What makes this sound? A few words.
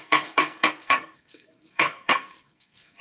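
mallet and chisel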